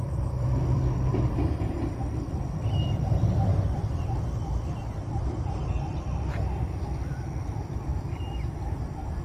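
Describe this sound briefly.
Outdoor ambience.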